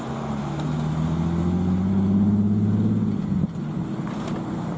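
Diesel engine of a concrete mixer truck pulling away under load, its pitch climbing steadily, then falling away sharply about three and a half seconds in. After that a quieter engine runs on as a pickup truck comes up close.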